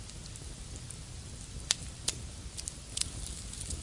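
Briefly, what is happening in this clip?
Campfire crackling, with a scatter of sharp pops from the burning wood.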